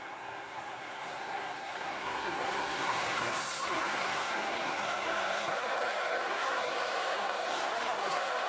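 Class 66 diesel freight locomotive, with its EMD two-stroke V12, approaching and passing at speed. It grows louder as it nears, with a brief rush as the locomotive goes by about three and a half seconds in. Then comes the steady rumble of a long train of covered freight wagons rolling past on the rails.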